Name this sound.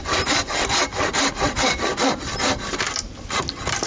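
hand saw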